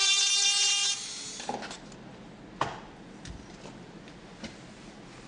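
Small electric screwdriver running with a steady whine as it backs screws out of a headlight projector lens unit. It cuts off about a second in, followed by a few light clicks and knocks as the parts are handled.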